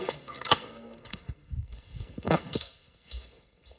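Sharp clicks and taps from a small plastic sweetener container being handled and dispensed, several in the first second and a half. A short voice-like sound follows about two and a half seconds in.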